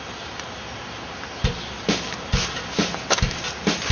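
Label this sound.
footsteps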